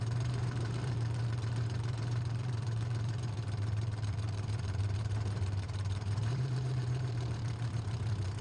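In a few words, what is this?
car engine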